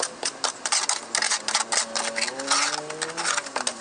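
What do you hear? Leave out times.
A shovel scraping and crunching in dry sandy soil and in a wet sand-and-cement mix in a plastic tub: a long run of irregular scrapes and gritty knocks.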